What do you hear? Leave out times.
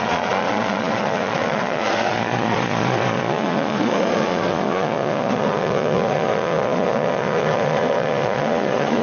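Big mud bog truck engine held at high revs, running hard and steady, its pitch wavering a little as it pulls through deep mud.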